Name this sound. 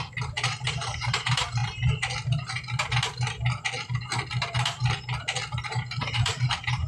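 clicking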